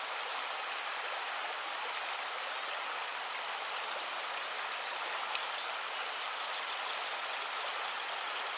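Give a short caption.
Nature ambience.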